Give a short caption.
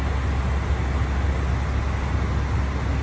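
Steady rushing noise with a constant low hum inside an airliner cockpit in cruise flight.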